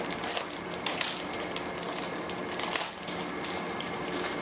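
Clear plastic packaging crinkling and rustling as it is handled, a run of irregular crackles.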